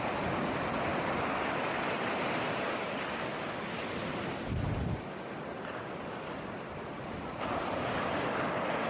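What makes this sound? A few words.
ocean waves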